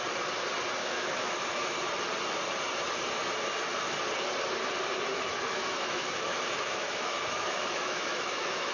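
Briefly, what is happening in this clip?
Handheld hair dryer running steadily, blowing hair dry.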